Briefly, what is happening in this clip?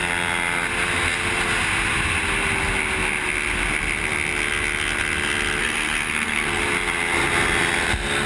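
A Suzuki motorcycle's engine running at road speed, heard from the bike itself under heavy wind rush.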